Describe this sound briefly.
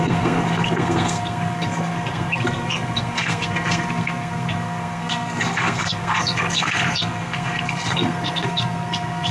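Newly hatching chicks peeping from inside pipped eggs.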